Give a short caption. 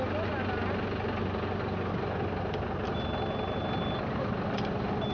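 City bus running.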